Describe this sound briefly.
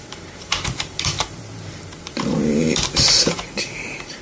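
Computer keyboard keys pressed one at a time, a few scattered clicks, while the BIOS date is set.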